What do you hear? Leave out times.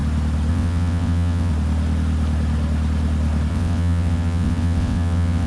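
Off-road 4x4 truck's engine running at a steady, unchanging speed: a low, even hum that neither rises nor falls.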